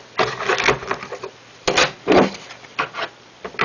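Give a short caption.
Plastic Lego bricks being handled and pulled apart: irregular sharp clicks and clacks of brick on brick and on the tabletop, with short sliding and scraping rubs between them.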